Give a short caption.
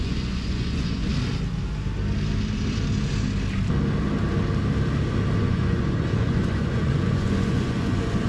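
Tractor with a boom-arm mower running steadily.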